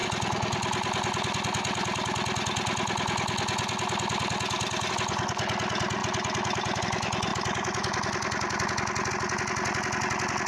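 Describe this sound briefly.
Kam LD 25 hp single-cylinder diesel engine running steadily with a fast, even knock, driving a water pump through flat belts.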